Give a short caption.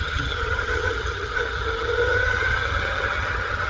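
Electric go-kart motor whining, its pitch climbing again and again as the kart accelerates and falling back between, over a steady low rumble.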